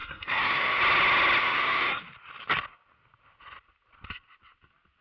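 Airsoft electric gun fired full-auto close to the microphone: one burst of about a second and a half, with a few sharp cracks just before it and one more about two and a half seconds in.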